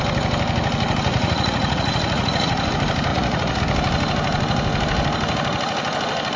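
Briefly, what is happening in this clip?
Single-cylinder diesel engine of a two-wheel walking tractor running steadily with a rapid, even chugging.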